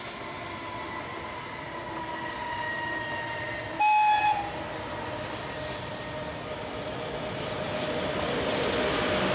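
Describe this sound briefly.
A historic electric locomotive hauling a passenger train approaches and runs past.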